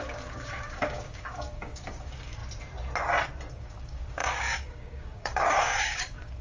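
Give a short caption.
Stainless-steel kitchen vessels clanking against each other, a perforated steel strainer, pot and ladle, as boiled flat bean pods are drained of their cooking water. About half a dozen short, sharp clanks, spread out.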